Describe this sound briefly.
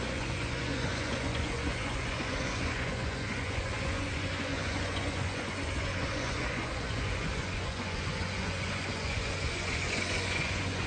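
LEGO 9-volt train motor whirring steadily as the motorised Hogwarts Express runs on plastic track, swelling louder several times as it goes round.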